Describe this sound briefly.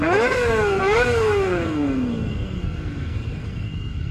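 Motorcycle engine revving.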